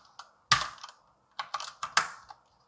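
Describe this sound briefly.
Typing on a computer keyboard: irregular key clicks coming in short runs with brief pauses between them.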